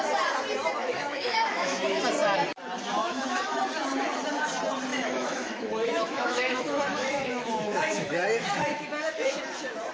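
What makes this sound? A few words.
crowd chatter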